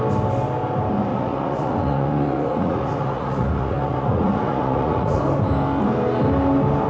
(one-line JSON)
{"title": "Centralna Postaja, Koroška cesta, Maribor - sonic fragment from performance Bič božji", "date": "2014-06-25 21:38:00", "latitude": "46.56", "longitude": "15.64", "altitude": "270", "timezone": "Europe/Ljubljana"}